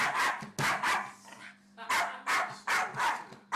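Small dog barking rapidly and excitedly at a bass drum: about a dozen sharp barks in quick runs, with a short lull about one and a half seconds in.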